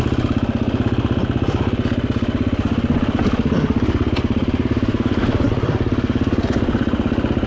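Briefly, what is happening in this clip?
Gas Gas 350 four-stroke single-cylinder dirt bike engine running steadily under way.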